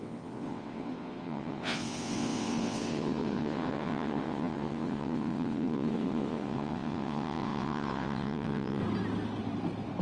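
DB class 648 diesel multiple unit pulling into the platform, with engine and wheel noise that swells as it passes and eases near the end. A sudden hiss starts about one and a half seconds in and lasts about a second.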